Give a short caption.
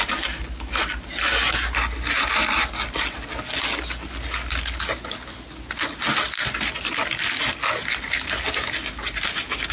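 Folded paper units of a modular origami lotus rustling and crinkling as they are handled and pushed together, in irregular bursts, with a couple of sharper paper crackles.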